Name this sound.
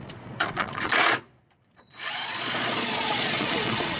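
power tool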